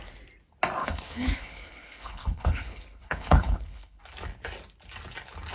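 Hand potato masher squashing boiled potatoes with milk and butter in a saucepan: irregular squelching strokes with dull thumps against the pan bottom.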